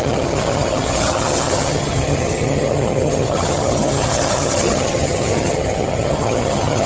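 Steady rushing noise, like wind or surf, that swells and eases every couple of seconds.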